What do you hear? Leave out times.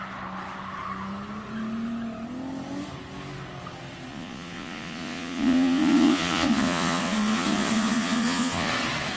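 Audi quattro coupé engine revving hard through the gears, its pitch climbing and dropping back again and again as the car accelerates, shifts and brakes around a tight course.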